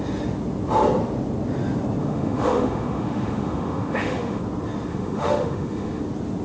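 A man's sharp breaths in time with seated in-and-out crunches, four in all about a second and a half apart, over a faint steady hum.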